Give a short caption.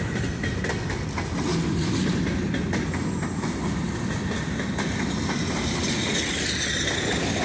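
A train's cars rolling steadily past, the wheels clicking rapidly over the rail joints.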